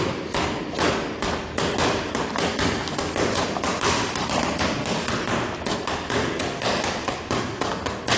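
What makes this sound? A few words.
punches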